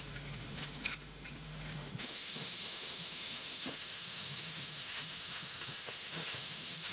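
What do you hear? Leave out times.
A few light clicks as aluminium parts are taken off a rack over a low hum.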